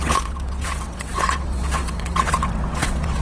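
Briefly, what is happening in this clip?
Footsteps crunching on a leaf-strewn dirt path at a steady walking pace.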